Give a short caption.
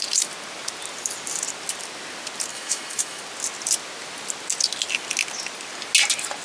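Hard-boiled eggs being peeled by hand: irregular small cracks and crunches of eggshell breaking and coming away.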